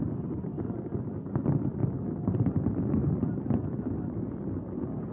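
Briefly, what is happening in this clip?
Aerial fireworks shells bursting in quick, irregular succession, the bangs overlapping a continuous rumble.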